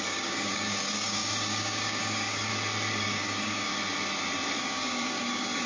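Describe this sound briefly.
CNC bead-making wood lathe running, its spindle turning a wooden gourd while it is shaped: a steady, high machine whine with a lower hum that comes and goes and changes pitch a few times.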